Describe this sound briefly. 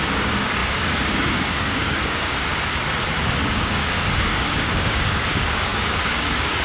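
Steady rushing background noise with an uneven low rumble underneath, and no distinct events.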